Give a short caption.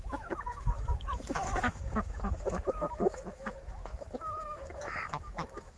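Free-range chickens clucking, short scattered calls from a flock.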